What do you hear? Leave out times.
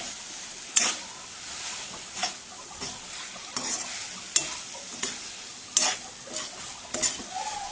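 A steel slotted spoon scraping and knocking against a kadai as fried bitter gourd slices are stirred through a frying masala, over a faint sizzle.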